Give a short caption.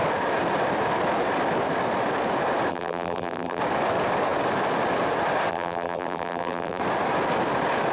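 Passenger train running steadily along the track, heard at an open coach window: a constant rumble of wheels on rail and rushing air, with a faint steady whine over it.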